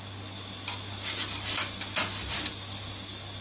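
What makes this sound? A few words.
griddle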